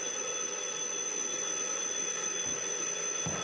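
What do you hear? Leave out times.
Alarm clock ringing.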